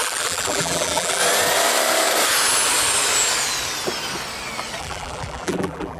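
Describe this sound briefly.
Bosch electric drill running with its bit in a wooden boat plank, drilling at an old bronze screw.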